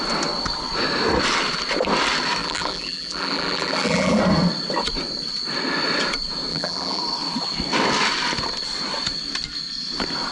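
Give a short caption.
Hoof knife scraping and paring the horny sole of an elephant's foot around an abscess, a run of small scratchy clicks, over a steady high background tone.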